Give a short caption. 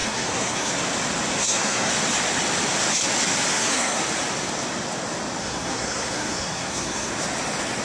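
Ocean surf washing steadily on a beach, with wind on the microphone.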